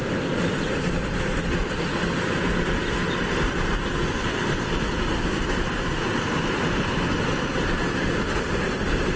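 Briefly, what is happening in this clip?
Kubota DC-105X combine harvester's diesel engine and machinery running, a steady drone with a few held tones and no break.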